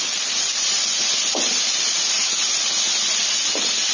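Chopped onions, green chilli, ginger, garlic and curry leaves sizzling gently in hot coconut oil, a steady hiss, with a few faint taps from a wooden spatula stirring them.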